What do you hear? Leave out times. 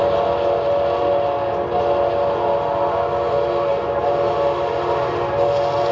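Amtrak passenger train approaching with a rumble.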